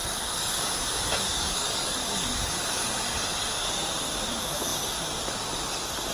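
Steam locomotive hissing steadily as steam escapes, with a faint click about a second in.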